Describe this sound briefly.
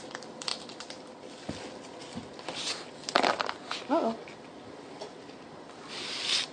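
Raisins shaken out of a canister into a disposable aluminium foil pan of crumbled bread, with the canister and pan handled.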